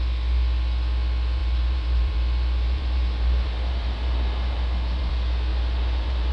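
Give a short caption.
Steady electrical mains hum with a ladder of overtones, over a constant hiss.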